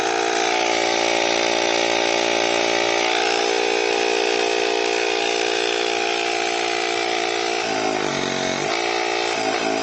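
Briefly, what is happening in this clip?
Dunobil Luft Uni PRO cordless battery tyre compressor running, its electric piston pump giving a loud steady hum.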